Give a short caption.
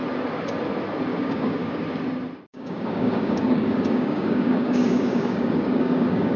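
MOB Golden Pass panoramic train running, a steady rumble with a low hum.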